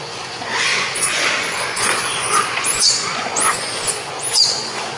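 A run of about five shrill, very high-pitched animal squeals, each rising and then falling, packed between about one and five seconds in.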